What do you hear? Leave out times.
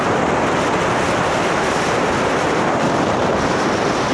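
Steady wind rush buffeting the microphone of a camera on a moving motorcycle, with the motorbike's engine humming faintly underneath.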